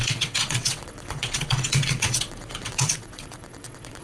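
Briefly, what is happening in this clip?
Typing on a computer keyboard.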